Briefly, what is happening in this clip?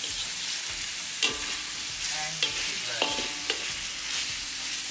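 Chicken pieces sizzling in a large steel wok while a slotted metal spatula stirs and scrapes them through the hot oil.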